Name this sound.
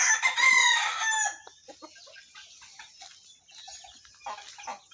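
rooster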